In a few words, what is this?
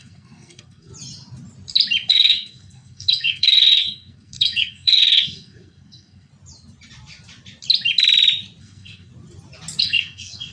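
tailorbird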